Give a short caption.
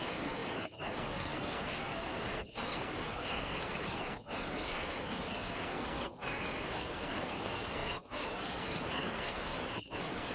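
Insects chirping: a steady, fast high trill runs throughout.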